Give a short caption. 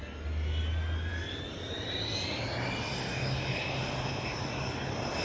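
Aero L-39 Albatros's single turbofan jet engine running at taxi power.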